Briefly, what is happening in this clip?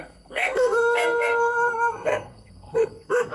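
A puppy and dogs barking over and over in quick clusters of short barks, some of them held longer as drawn-out yelps.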